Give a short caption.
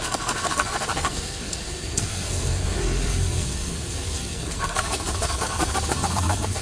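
A blade scraping and cutting through the rubber of a used motorcycle tyre's bead in repeated strokes, splitting it open to free the steel bead wire inside.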